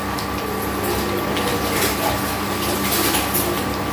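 Spoon stirring chicken and spinach in a steel pot, with a few soft scrapes, over a steady hum that carries a faint high tone.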